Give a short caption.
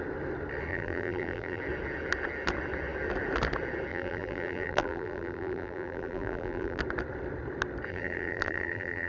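Wind and tyre noise from a road bicycle rolling on tarmac, picked up by a camera mounted on the bike. A freewheel hub buzzes in long stretches while the rider coasts, and scattered sharp clicks and knocks come through.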